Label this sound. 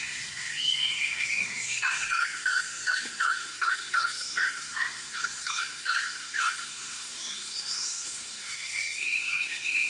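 bird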